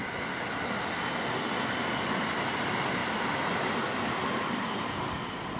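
A JR Kobe Line electric commuter train passing over a level crossing, its running noise building to a peak midway and fading near the end. The crossing alarm bells keep ringing.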